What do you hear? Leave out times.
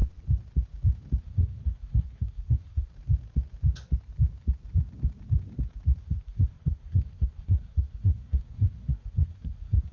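A human heart beating in a steady, regular rhythm of low lub-dub thumps, recorded after an energy drink and a hot bath.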